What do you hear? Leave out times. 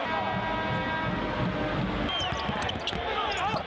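Basketball game in a full arena: steady crowd noise and voices, with a ball being dribbled on the hardwood court.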